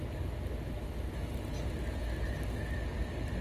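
Steady low rumble of room noise in a large hall with ventilation running, without distinct knocks or rubbing; a man's voice says a word right at the end.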